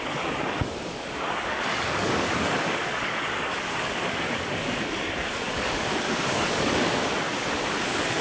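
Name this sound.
ocean waves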